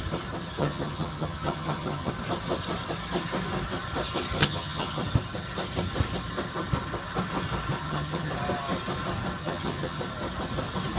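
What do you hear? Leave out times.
Steam train running along the track, heard from an open carriage window: a steady rumble of the locomotive and the rolling carriages, with wind on the microphone.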